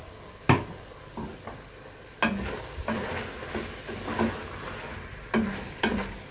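A wooden spoon stirring beef pieces in a stainless steel pot, scraping and knocking against the pot's sides and base in an irregular run of strokes from about two and a half seconds in. A single sharp knock comes about half a second in.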